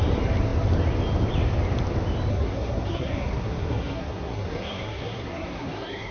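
Birds calling with short chirps about once a second over a low rumble that gradually fades away. A faint steady high tone comes in near the end.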